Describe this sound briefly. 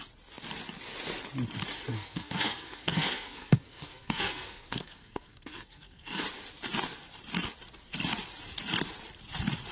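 A hoe digging and scraping into soil and dry leaf litter, with a quick irregular series of crunching, crackling strokes.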